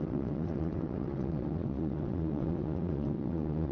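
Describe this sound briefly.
Steady low rumble of a jet airliner's engines and rushing air, heard from inside the passenger cabin in flight.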